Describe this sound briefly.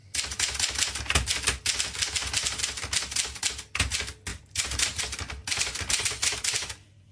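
1958 Adler Special manual typewriter being typed on: a rapid run of type-bar strikes on the keys, broken by several short pauses.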